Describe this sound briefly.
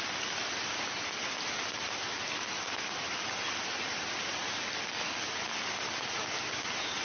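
Steady rain falling on wet ground and puddles, with many individual drops pattering close by at irregular intervals.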